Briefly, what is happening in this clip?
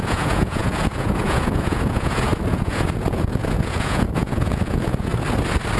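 Heavy wind noise buffeting the microphone of a camera riding on a moving scooter, with the scooter's engine and road noise running beneath it.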